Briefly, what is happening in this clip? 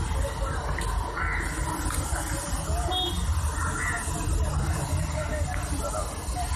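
A few short metallic clicks and knocks of a spline socket and bar working on a Volkswagen Polo 1.2 TDI's crankshaft pulley bolts as they are loosened, over steady workshop background noise with faint voices.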